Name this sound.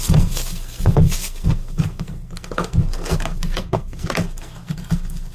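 shrink-wrap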